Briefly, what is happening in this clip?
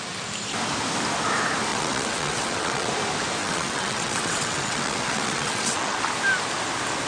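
Lakeside outdoor ambience: a steady rushing background with a few short bird calls.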